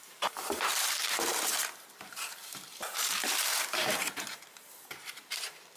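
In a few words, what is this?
packaging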